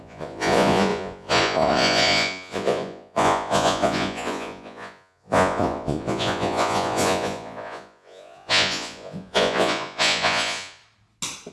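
A toddler knocking and clattering on a toy play kitchen: about eight sudden knocks or clatters, each trailing off over a second or so.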